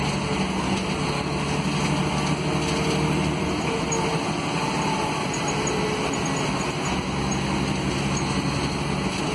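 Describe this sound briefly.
Mercedes-Benz OM457LA inline-six diesel of an O500 UA articulated city bus with a ZF Ecomat automatic gearbox, running under way in normal driving, heard from inside the passenger cabin. The engine note is steady over the road rumble, its pitch shifting a few times as the bus changes speed.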